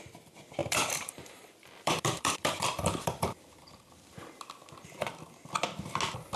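Clicks and clatter of hand work at an electrical outlet box: a screwdriver backing out the old receptacle, and wires being handled and twisted together into a wire nut. The sound comes in short bursts, with a dense run of clicks about two seconds in and scattered ticks later.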